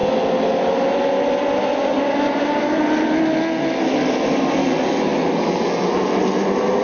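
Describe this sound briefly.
A pack of dwarf race cars running at speed together, several engines blending into one loud, steady sound. Their pitches slowly rise as the cars accelerate down the straight.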